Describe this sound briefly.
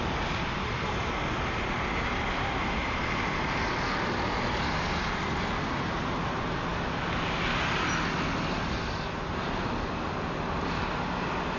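Motorcycle riding along a city street, heard from the rider's seat: a steady rush of engine, tyre and wind noise, with other traffic passing by.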